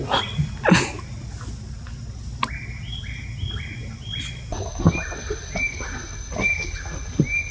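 Forest ambience of calling insects and birds: a steady high-pitched drone that steps down in pitch about halfway through, over runs of short repeated chirps, with scattered soft clicks, the loudest about a second in.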